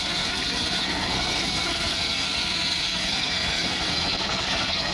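Homemade circular sawmill's large circular blade cutting lengthwise through a sengon (albizia) log: a steady high whine of the blade in the wood over the low steady running of the engine that drives it.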